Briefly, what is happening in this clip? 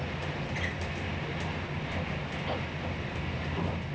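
Inside a moving passenger train carriage: the steady low rumble of the train running, with scattered short knocks and clicks from the wheels and carriage.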